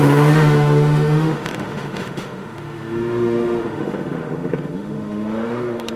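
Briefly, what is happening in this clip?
Mitsubishi Lancer Evolution rally car's turbocharged four-cylinder engine passing at speed.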